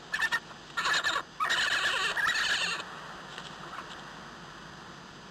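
Badger calls: a series of short, high pitched calls, the last and longest lasting about a second and a half and stopping about two and a half seconds in. Faint hiss follows, and the sound cuts off abruptly just before the end.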